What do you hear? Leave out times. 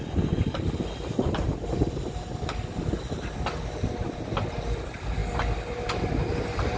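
Crawler excavator's diesel engine running steadily with a whine on top while it digs.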